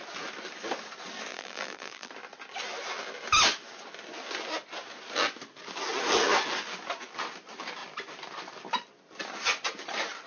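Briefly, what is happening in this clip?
Latex modelling balloons squeaking and rubbing as they are twisted, squeezed and threaded by hand.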